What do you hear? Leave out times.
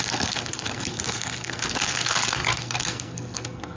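Plastic wrapper of a trading-card value pack crinkling as it is pulled open by hand.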